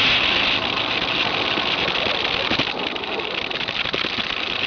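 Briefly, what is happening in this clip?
Suzuki DR650's single-cylinder four-stroke engine running under way, with wind rushing over the microphone.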